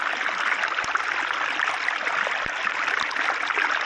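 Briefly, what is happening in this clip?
Spring water trickling steadily along a moss-covered limestone tufa channel, a fine, even rippling with no pauses.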